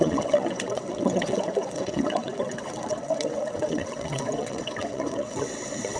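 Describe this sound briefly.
Underwater sound of a scuba diver's breathing through the regulator: exhaled bubbles gurgling and churning most of the time, broken by four short hisses as a breath is drawn in.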